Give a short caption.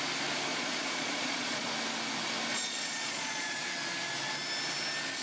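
Table saw switched on, its motor whine rising as the blade spins up.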